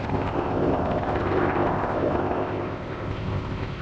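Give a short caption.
UH-60 Black Hawk helicopter hovering low with a sling load, its rotor and twin turbines running steadily.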